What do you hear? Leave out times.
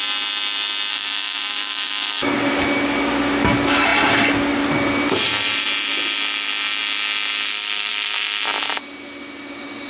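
Stretches of AC TIG welding on aluminium, the arc giving a steady buzzing hum, alternating with a die grinder spinning a sanding drum. The stretches start and stop abruptly several times.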